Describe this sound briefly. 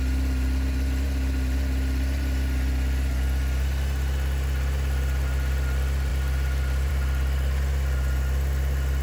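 Honda CBF600N's inline-four engine being started. After a few faint clicks and a short whir.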